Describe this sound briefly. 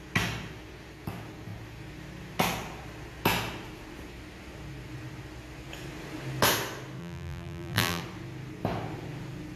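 Butcher's cleaver chopping meat on the bone against a wooden log chopping block: about a dozen sharp chops at irregular intervals, some in quick pairs.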